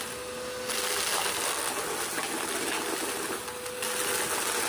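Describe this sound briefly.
A vacuum's crevice tool sucks up a pile of hair ties, beads and carpet debris with a patter of small clicks.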